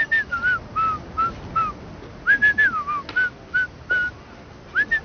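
A tune whistled in short notes and slides, in three phrases with brief pauses between them.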